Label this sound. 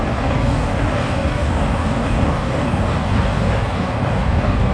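road traffic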